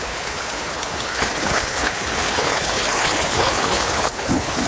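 Chopped tomato, onion and chile sizzling steadily in hot oil in a frying pan.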